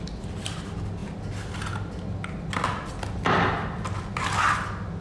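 Objects being handled on a table: a few light taps and clicks and one sharp knock about three and a half seconds in, followed by a brief rustle, over a steady low hum.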